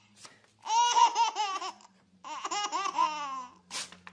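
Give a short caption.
A baby laughing in about ten short fits, each set off by a sheet of paper being torn in front of her. Each rip is brief, and a burst of high, bouncing giggles follows it.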